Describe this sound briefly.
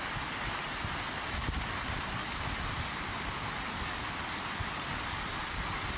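Steady rushing outdoor noise with irregular low thumps of wind buffeting the microphone.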